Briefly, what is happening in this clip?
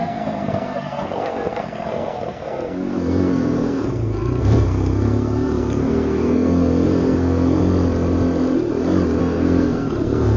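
Small motor scooter's engine running under the rider while riding a rough mountain track, its pitch rising and falling with the throttle.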